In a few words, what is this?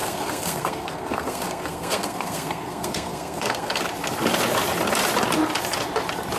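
paper bag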